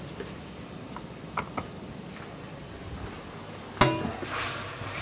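Mushrooms in beef stock simmering quietly in a stainless steel frying pan, with a few small pops. About four seconds in, a utensil strikes the pan with a sharp, ringing clink, and scraping as the stirring starts follows.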